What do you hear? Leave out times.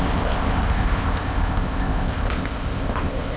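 Road rumble and wind noise from an electric scooter ride, picked up by a camera on the handlebars.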